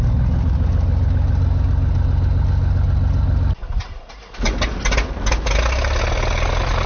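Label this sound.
aircraft engine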